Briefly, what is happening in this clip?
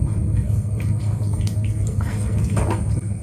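Water poured from a cup into a pan of cut jackfruit, jackfruit seeds and drumstick pieces.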